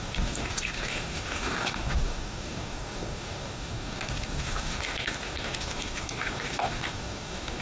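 A cat chewing and biting cubes of raw beef, with irregular small clicks and crackles.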